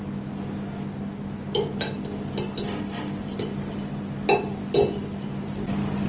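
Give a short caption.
A metal fork clinking and scraping against a ceramic plate as it cuts into and scoops baked zucchini.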